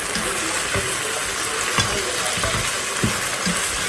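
Chicken in a spiced tomato masala sizzling in a pan, with a spatula stirring it and knocking against the pan every so often.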